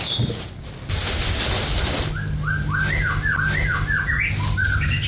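Thin plastic bag rustling and crinkling loudly as a bundle of spinach is unwrapped, then a bird chirping in a quick run of short rising notes.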